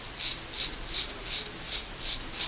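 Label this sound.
safety razor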